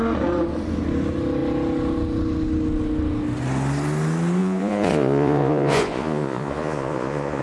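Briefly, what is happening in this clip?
Sports car engines accelerating hard past the roadside.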